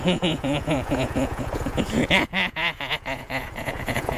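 A man singing to himself over a motorcycle engine that runs underneath as a steady low pulsing. A quick run of knocks about two and a half seconds in.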